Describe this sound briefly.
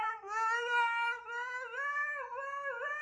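Siberian husky howling: one long, wavering howl whose pitch glides up and down with small breaks.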